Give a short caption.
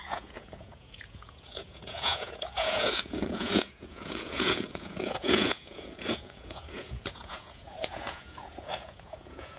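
Freezer frost being bitten and chewed close to the microphone.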